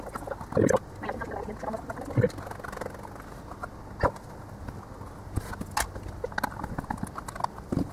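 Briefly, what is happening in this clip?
Hands handling and positioning wires while soldering inside a plastic enclosure: a rustle of wire.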